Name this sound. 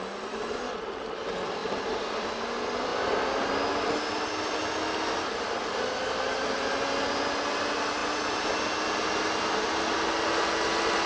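car gearbox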